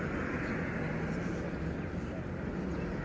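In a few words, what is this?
traffic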